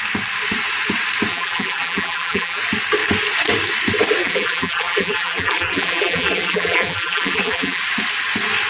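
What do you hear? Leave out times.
Battered cauliflower pakoras deep-frying in hot oil in a karahi, a steady sizzle.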